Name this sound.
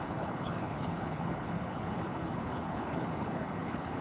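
background noise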